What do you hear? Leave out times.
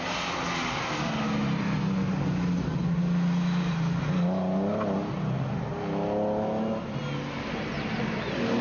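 1973 Valiant Charger E48 Six Pack's 265 Hemi straight-six on triple Weber carburettors, running hard. The engine note climbs and drops in pitch several times as the car accelerates and slows past on the road.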